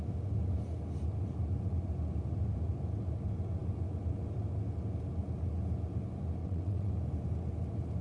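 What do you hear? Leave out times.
BNSF double-stack intermodal freight train rolling past, a steady low rumble heard through a closed window.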